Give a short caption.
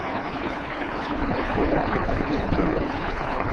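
Steady rush of flowing river water.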